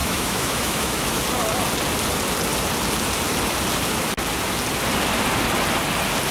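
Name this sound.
rain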